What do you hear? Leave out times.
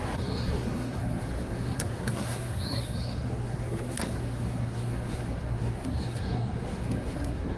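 Creek water running steadily under a low, steady hum.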